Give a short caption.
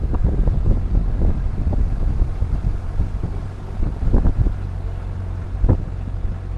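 A vehicle's engine running steadily at low speed, heard from inside at an open side window. Two long stretches of irregular knocks, rattles and rushing noise, typical of jolting over a rough lane, come and go over it.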